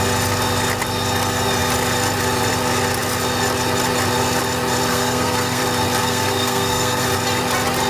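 Valtra A93 tractor engine running steadily under load, driving an Agrimaster KP2600 flail mower through the PTO shaft as its flails cut grass. A constant engine hum with a dense whir from the mower rotor.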